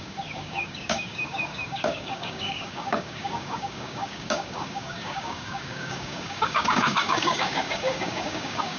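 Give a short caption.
Cleaver chopping raw duck on a round wooden chopping block.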